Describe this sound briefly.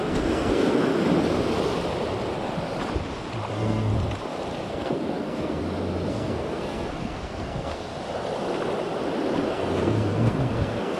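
Sea surf washing in over a rocky shore, swelling and easing wave by wave, with gusts of wind buffeting the microphone.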